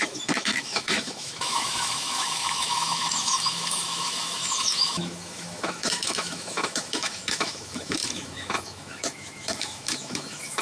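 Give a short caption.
Scattered metallic clicks and clinks of hand tools and engine parts as the cylinder head cover of a small 150cc engine is fitted and its bolts are run down with a ratchet wrench.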